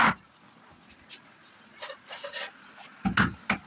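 Hammer tapping a steel hinge on a wooden frame: a strike right at the start, a pause with faint handling noise, then a few quick strikes again near the end.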